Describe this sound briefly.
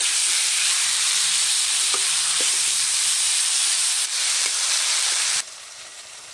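Pieces of salted hilsa fish sizzling steadily as they fry in hot oil in a metal wok, with light clicks of a spatula turning them.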